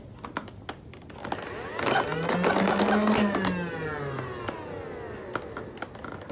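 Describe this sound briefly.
A few light clicks and taps.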